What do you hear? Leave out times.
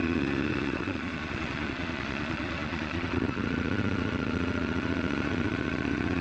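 Triumph Scrambler 1200 XC's 1200 cc parallel-twin engine running in city riding, its pitch rising and falling as the bike accelerates and slows.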